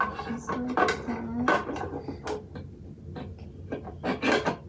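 Hard plastic clicks, knocks and rattles of a toy camper's seat being handled and pushed back into place, irregular, with the loudest knocks about one and a half seconds in and again about four and a half seconds in.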